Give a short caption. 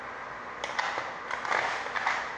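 Irregular clattering knocks and footsteps, about ten in all, as a person steps up onto a forklift, over steady background noise.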